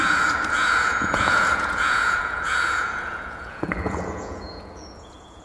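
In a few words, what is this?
animal call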